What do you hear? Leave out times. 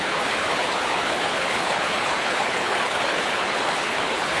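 Shallow stream water flowing and rippling over a sandy, pebbly bed: a steady, even rushing hiss.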